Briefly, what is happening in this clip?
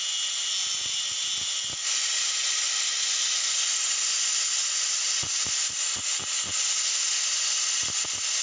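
Electric angle grinder with a cut-off disc running steadily with a high hiss, as the wood-screw ends set into a plastic speedometer drive gear are ground down against the spinning disc. Short ticks are scattered through it.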